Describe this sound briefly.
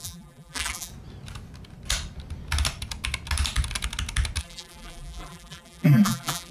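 Typing on a computer keyboard in short runs of quick keystroke clicks separated by pauses.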